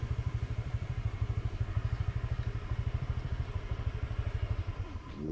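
Small motor scooter engine running at idle with an even low putter, then switched off near the end.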